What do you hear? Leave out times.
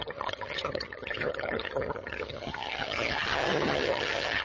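Shallow surf washing and splashing around a camera held at the water's edge.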